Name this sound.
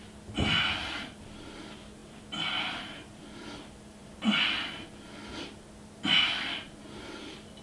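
breathing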